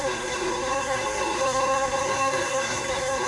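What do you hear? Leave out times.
Steady machine hum made of several even, high tones that do not change, with a few faint ticks.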